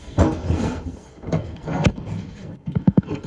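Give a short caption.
Wood-grain laminate furniture being handled and moved: knocks and rubbing.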